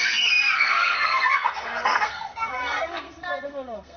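A group of young children shrieking and shouting excitedly all at once, loudest over the first two seconds and then easing into ordinary chatter.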